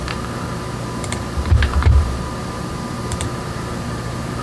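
Computer keyboard and mouse: about five scattered sharp clicks and taps, two of them with a dull low thump about two seconds in, over a faint steady hum.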